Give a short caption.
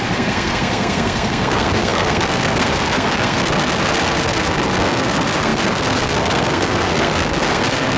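Express train running at speed, heard from a window with wind rushing over the microphone.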